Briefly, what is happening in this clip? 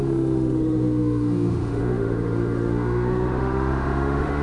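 Suzuki GSX-S150's single-cylinder four-stroke engine running through a loud aftermarket SARP exhaust while riding. Its pitch climbs and drops back again and again, as when the rider accelerates and changes gear.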